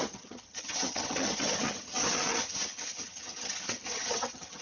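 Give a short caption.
Cardboard boxes being torn open by hand: packing tape ripped, cardboard flaps pulled and crumpled, plastic wrapping and packing paper rustled, in irregular bursts over a faint steady high-pitched whine.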